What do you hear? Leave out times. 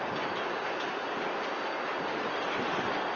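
Loaded coal hopper cars rolling slowly through the loadout: a steady rumble and rattle from the wheels and cars, with a faint steady high-pitched whine over it.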